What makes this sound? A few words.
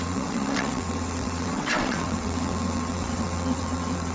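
excavator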